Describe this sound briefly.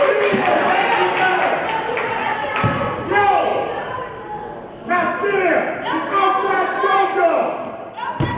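A basketball bouncing on a gym's hardwood floor, with voices calling and shouting across the echoing hall during play.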